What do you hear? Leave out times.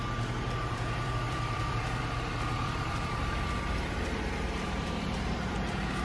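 A steady low hum of room background noise.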